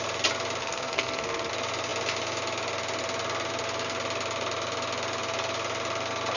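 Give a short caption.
Film projector running: a steady mechanical whir and chatter over a constant hum, with a few faint clicks.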